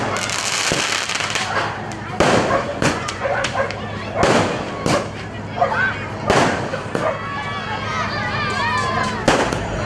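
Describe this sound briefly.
Aerial fireworks bursting overhead.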